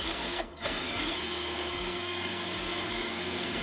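Cordless drill boring a hole through a car's rear bumper diffuser: a short burst, a brief stop, then the motor spins up, rising in pitch, and runs steadily.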